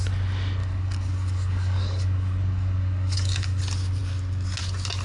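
Light clicks and rustles of parts and wiring being handled on an air strut, a cluster about three seconds in and a sharp click near the end, over a steady low hum.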